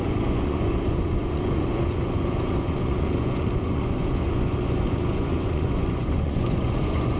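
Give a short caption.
Moto Guzzi Stelvio motorcycle's transverse V-twin running at a steady cruise.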